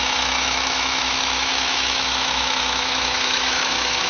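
Bubba lithium-ion cordless electric fillet knife with a 9-inch flex blade, running with a steady motor hum as its reciprocating blades cut a walleye fillet along the spine.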